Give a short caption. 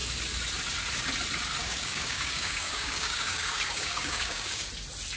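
Water spraying steadily from a garden hose and splashing onto a concrete pen floor and a pig's back.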